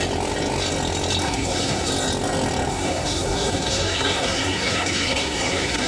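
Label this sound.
machinery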